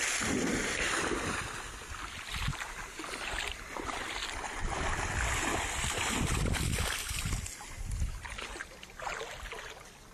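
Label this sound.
dog splashing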